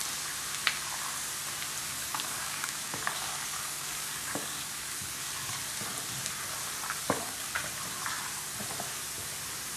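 Minced garlic and Sichuan pepper frying in hot oil in a nonstick pan: a steady sizzle with scattered sharp clicks and pops as a wooden spatula stirs.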